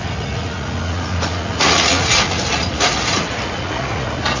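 Scrap metal crashing and clanking as a material handler's orange-peel grapple bites into a pile of scrap. There are two loud bursts about a second apart and a smaller clank near the end, over the machine's steady engine hum.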